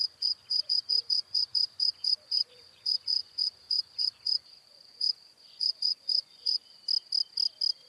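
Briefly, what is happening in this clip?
Insect chirping.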